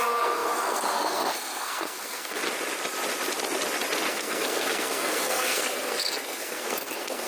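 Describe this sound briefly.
Street traffic noise: a steady mix of passing vehicles.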